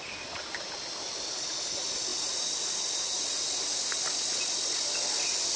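Insects chirring in a steady high-pitched drone that swells and grows louder, with a few faint clicks.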